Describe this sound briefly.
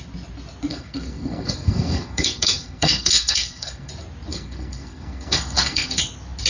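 Small metal palette knife dabbing and scraping gold paint onto the edges of an MDF vase, in several bursts of quick, light taps.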